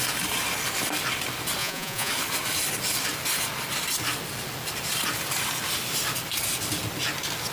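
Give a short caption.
Sheet of origami paper being folded and creased by hand: soft rustling with scattered sharp crackles of the paper.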